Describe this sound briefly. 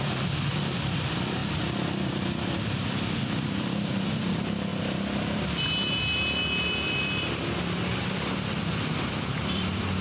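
Heavy rain and floodwater rushing over a flooded street, with motorbike and car engines running and revving as they drive through the water.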